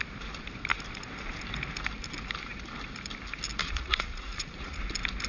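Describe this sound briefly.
Wind rumbling across a head-mounted action camera's microphone on a horse cantering cross-country, with scattered clicks and knocks from the horse's stride and tack.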